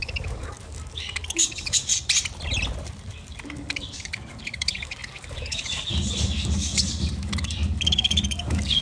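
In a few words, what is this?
budgerigar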